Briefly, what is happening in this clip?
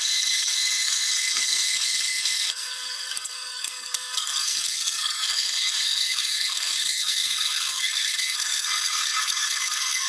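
Vertical metal-cutting bandsaw cutting through a mild steel knife guard blank, the blade grinding through the steel with a steady motor hum beneath.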